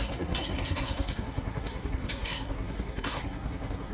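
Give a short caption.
Eicher 242 tractor's diesel engine running steadily under load, with a rapid, even exhaust beat as it pulls a disc harrow.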